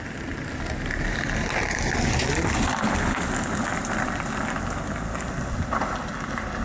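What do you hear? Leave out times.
Travel noise from a moving car.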